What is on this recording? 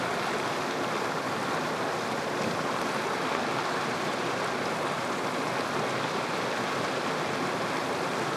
Soundscapes > Nature
Field recording taken at a small, quiet mountain waterfall. The gentle sound of the water and, in the background, the sounds of nature. Recorded with Tascam DR-05